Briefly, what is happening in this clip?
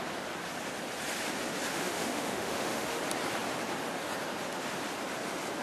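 Ocean surf breaking and washing up a sandy beach: a continuous rushing hiss that swells and eases a few times.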